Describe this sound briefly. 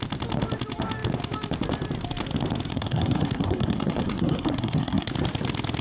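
Paintball markers firing fast, continuous strings of shots, several guns at once, the cracks overlapping into a rapid rattle.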